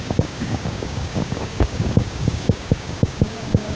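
Footsteps: a series of dull, low thumps, about eight of them, coming closer together in the second half.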